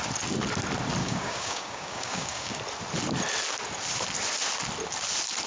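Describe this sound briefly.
Footsteps and rustling of a person walking through long grass and bamboo undergrowth: soft, irregular light clicks and swishes.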